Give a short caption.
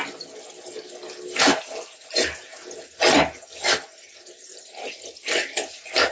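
Silicone spatula stirring sticky apple chutney in a steel kadhai: a run of irregular, wet scraping and squelching strokes, about ten in all.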